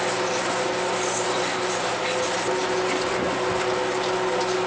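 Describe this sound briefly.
Hand wet sanding of a plastic headlight lens with 600-grit sandpaper and soapy water, taking off the yellowed, sun-damaged surface. A steady rubbing.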